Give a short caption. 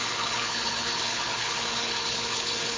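5-axis CNC machine running a cut: a steady whine of several held tones over a hiss.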